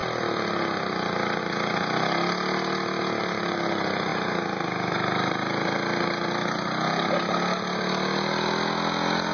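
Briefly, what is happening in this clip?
Small engine of a Snapper machine running on transmission fluid and refusing to die.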